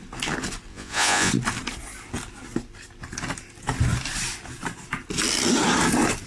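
Cardboard box being handled and opened: scattered taps, knocks and scrapes of cardboard, with a longer, louder scraping rustle about five and a half seconds in.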